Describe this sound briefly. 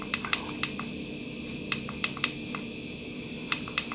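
Kangertech Topbox Mini Platinum Edition box mod's buttons clicking, pressed over and over in small irregular groups to step through the menus into temperature-control mode.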